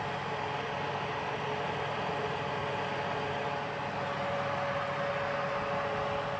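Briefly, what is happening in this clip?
Electric kitchen oven running, a steady hum with a few constant tones, heard up close with the door open.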